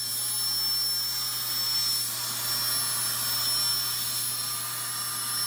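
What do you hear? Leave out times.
AKS Accu-Kut CNC plasma table's torch cutting steel plate.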